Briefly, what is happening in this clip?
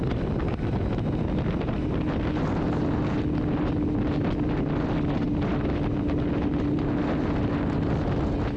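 Kawasaki Z750's inline-four engine through an Akrapovic exhaust with the dB killer removed, running steadily at highway speed.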